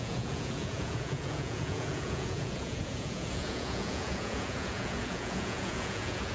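Steady, loud rush of flowing water from the hot-spring stream pouring over rocks.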